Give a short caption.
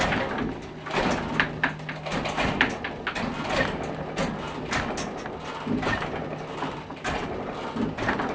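Peal of three cast-steel church bells tuned C-sharp, E and F-sharp, cast by the Bochumer Verein, dying away.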